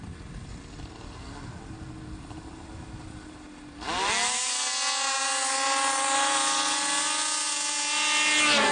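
Two two-stroke snowmobiles, an Arctic Cat M8 and a Ski-Doo Rev with an 827 big-bore kit, launching in a drag race. About three and a half seconds in, the engines rev up sharply and hold a high, steady pitch, growing louder as the sleds come closer, then drop away just before the end.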